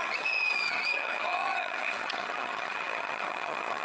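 Players shouting to each other across a sports field during a training drill, with a long high call and then a shorter rising-and-falling call in the first two seconds. A single sharp smack comes a little after two seconds, over a steady outdoor hiss.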